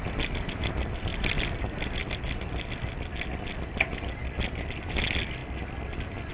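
Riding noise of a bicycle in motion: a steady low rumble of wind and tyres on pavement, with frequent small irregular rattling clicks.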